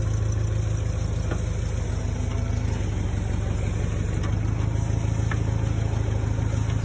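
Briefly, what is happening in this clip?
Propane-fuelled Hyster forklift engine running.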